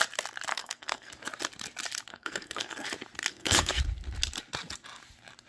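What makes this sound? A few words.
plastic wrapper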